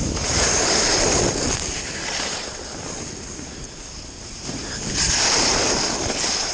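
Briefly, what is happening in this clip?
Skis scraping and hissing over hard, icy piste snow while skiing downhill, with wind rushing over the microphone.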